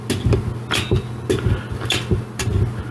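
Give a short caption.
A handheld needle meat tenderizer pressed again and again into a raw ribeye steak on a plastic sheet.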